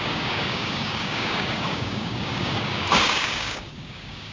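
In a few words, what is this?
pistol shot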